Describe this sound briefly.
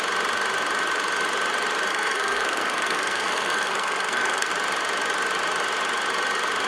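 Cine film projector running: a steady mechanical whirr and clatter with an unchanging high hum and hiss.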